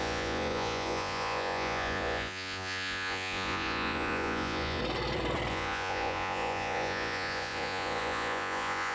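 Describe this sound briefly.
Excalibur scroll saw with a number 7 reverse-tooth blade running and cutting a wooden board, a steady rasping saw noise over a low motor hum.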